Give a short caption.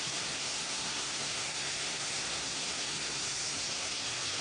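Steady rushing of water over the stones of a shallow rocky creek.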